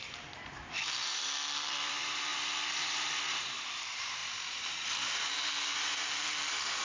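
Corded electric drill drilling into the balcony wall. It starts with a fast rattle, then runs loud and steady. It eases about halfway through, then picks up again.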